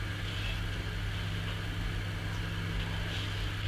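Room tone: a steady low hum with nothing else standing out.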